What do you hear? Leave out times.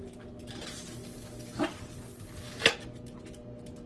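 Pet dogs making sounds in a run of short home clips, among sharp clicks and knocks.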